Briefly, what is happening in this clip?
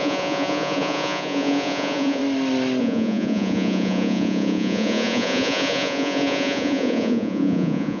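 Pickup truck engine revving hard under load in a mud pit.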